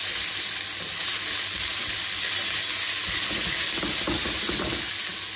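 Onions, mixed vegetables and curry leaves sizzling in oil in a non-stick wok while being stirred with a silicone spatula: a steady frying hiss, with a few soft strokes of the spatula from about four seconds in.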